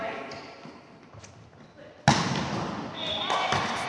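Indoor volleyball play in a gym: players' voices, then a sharp smack of a ball strike about two seconds in, followed by more loud, echoing court noise.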